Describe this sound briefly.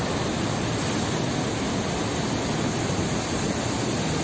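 Floodwater pouring over a concrete road edge in a churning cascade: a steady, even rushing of water.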